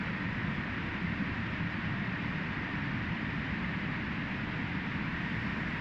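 Tunnel car wash machinery running: a steady, even rushing noise with no breaks or distinct knocks.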